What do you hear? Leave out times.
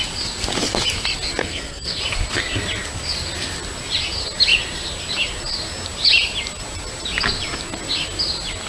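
Garden songbirds singing, a string of short high chirps and phrases.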